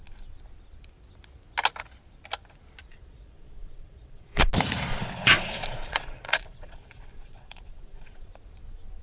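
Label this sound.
rifle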